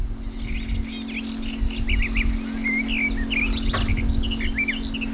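Small birds chirping, many short quick calls overlapping, over a steady low hum.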